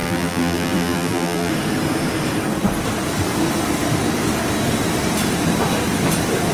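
Steady mechanical drone and airflow hiss of a parked airliner's air systems heard from the jet bridge and cabin door during boarding, with a few faint clicks near the end.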